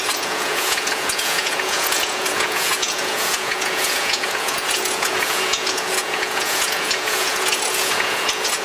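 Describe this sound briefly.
Spaghetti-folding machine running on a packaging line: dense, irregular clicking and clattering of its grippers and conveyors over a steady hum.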